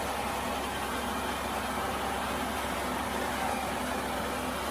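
Tractor-driven paddy thresher running steadily, powered by a Mahindra 475 DI diesel tractor, as threshed rice grain pours from its outlet chute.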